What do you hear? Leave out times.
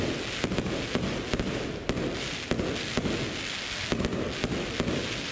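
Aerial fireworks display: a continuous rapid barrage of bangs and crackling from many small shells bursting overhead.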